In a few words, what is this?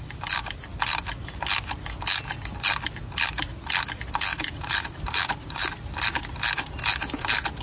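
ratchet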